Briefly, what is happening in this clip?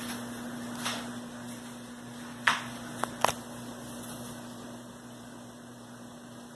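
Old Loren Sid four-blade ceiling fan running with a steady electric motor hum, on a replaced bearing.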